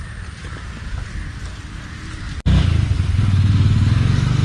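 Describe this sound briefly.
Open-air ambience with a few scattered crow calls.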